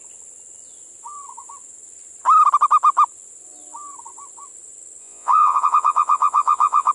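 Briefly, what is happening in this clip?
Zebra dove (perkutut) cooing its repeated call.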